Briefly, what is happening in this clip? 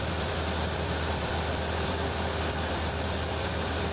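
Cessna 172's piston engine and propeller droning steadily in cruise flight, heard from inside the cabin with a constant rush of air. The sound is loud, low and unchanging throughout.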